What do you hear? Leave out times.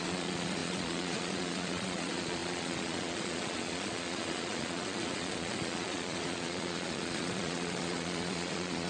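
Large crawler bulldozer's diesel engine running at a steady, unchanging pitch under a constant hiss of noise.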